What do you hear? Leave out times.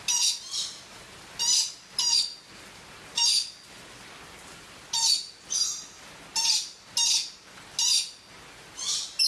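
Red lory giving short, high-pitched calls again and again, mostly in runs of two to four with brief pauses between, over a steady hiss of rain.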